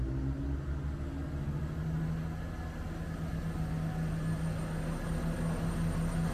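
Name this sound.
diesel train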